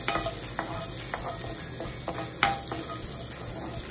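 Butter sizzling as it melts in a cast-iron skillet, with a wooden spatula stirring it and knocking against the pan several times.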